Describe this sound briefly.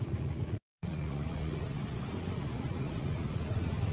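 Steady low rumble of motor traffic with faint human voices in the background.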